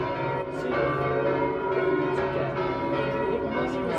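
Church bells in the tower of the Basilica of St Francis, Assisi, pealing: several bells struck irregularly, their tones overlapping and ringing on without a break.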